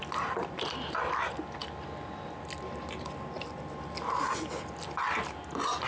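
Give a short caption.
Eating Maggi instant noodles at close range: short wet slurps and chewing, with clicks of a fork on a metal tray.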